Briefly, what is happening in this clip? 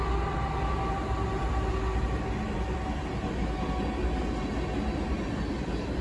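Freight train passing: diesel-electric locomotives rumbling and steel wheels running on the rail, a steady loud noise with no break.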